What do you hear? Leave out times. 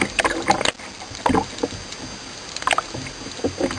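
Underwater camera audio: churning water with irregular clicks and knocks on the housing as a diver struggles with a thrashing moray eel.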